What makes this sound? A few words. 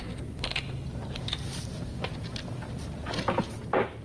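room ambience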